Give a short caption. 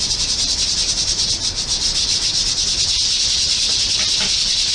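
A scrubbing pad rubbed briskly back and forth over the body of an antique wooden plough plane, giving a rapid scratchy hiss.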